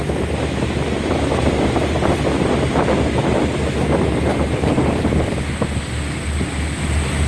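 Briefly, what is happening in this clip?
Wind buffeting the microphone on the open deck of a ship under way, over the steady rush of its churning wake.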